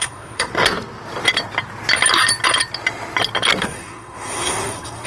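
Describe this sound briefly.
Steel pipe wrench clinking and rattling against the hydraulic cylinder's steel rod end as it is lifted off and set back on.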